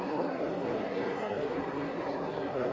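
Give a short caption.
Steady outdoor background noise, a even low hiss and rumble such as distant traffic or wind.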